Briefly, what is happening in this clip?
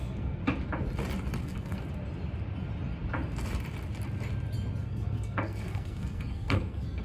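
Scattered, irregular light clicks and metallic knocks over a low steady hum, from hand work with a floor jack and tools around a car.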